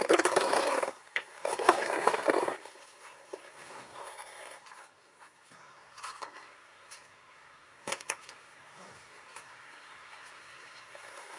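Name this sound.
hand tool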